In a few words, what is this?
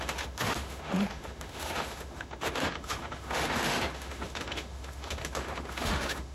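plastic bag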